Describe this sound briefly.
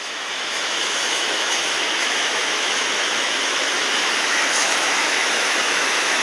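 Steady rushing roar of Chinda Falls, a large waterfall.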